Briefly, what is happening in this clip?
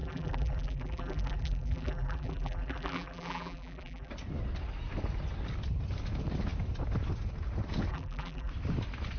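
Mountain bike descending a rough dirt and rock trail, heard from a GoPro on the rider: a steady rumble of wind buffeting the microphone and tyres rolling, broken by frequent knocks and clatter as the bike hits bumps.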